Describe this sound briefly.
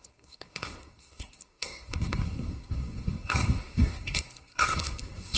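Pickleball paddles popping against a plastic ball in a rally: several sharp hits.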